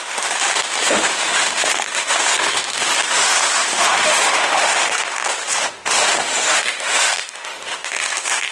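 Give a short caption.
Plastic bubble wrap crinkling and crackling as it is squeezed, cut open with scissors and pulled apart by hand, in an irregular run of many small crackles.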